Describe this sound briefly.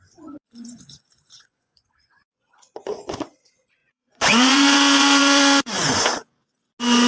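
Anex electric blender grinding green chillies and fresh herbs.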